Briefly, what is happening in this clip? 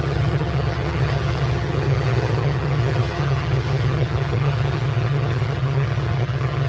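Diesel locomotive, an Amtrak EMD F59PHI, running steadily at the platform with a deep hum.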